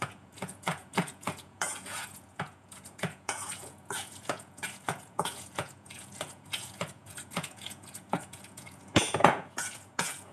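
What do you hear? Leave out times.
Metal spoon stirring minced pork and onion mixture in a stainless steel mixing bowl.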